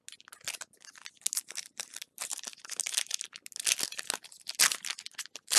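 Foil wrapper of a Pokémon XY Flashfire booster pack being torn open and crinkled in the hands, with dense, irregular crackling that is loudest in the middle and near the end.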